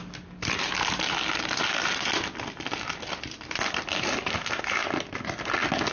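Foil wrapper of a Panini Select Soccer trading-card pack being crinkled and torn open by hand: a dense crackling that starts about a second in and comes in uneven surges.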